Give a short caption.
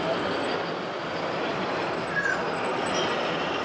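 Steady, noisy hall ambience of a busy model fair: a dense wash of background noise with a murmur of voices, and a few faint short squeaks.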